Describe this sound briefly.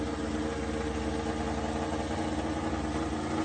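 Yamaha YZR-M1 MotoGP bike's inline-four engine running steadily at idle.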